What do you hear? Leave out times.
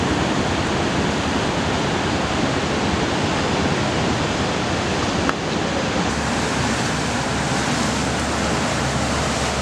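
Swollen, muddy river rushing past in flood, a loud, steady noise of water.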